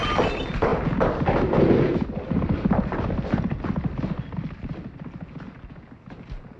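A sudden loud crash, then clattering that dies away over about two seconds. After it come quieter shuffling steps and movement as people get up and move across the floor.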